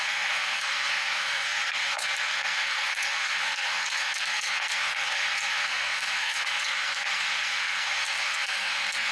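Two cats eating canned food from stainless steel bowls: scattered small clicks and ticks of teeth and tongues against the metal, with one sharper clink about two seconds in, over a steady hiss.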